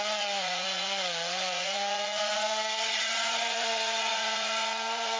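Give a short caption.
Two-stroke chainsaw running at full throttle as it cuts through the trunk of an ash tree being felled.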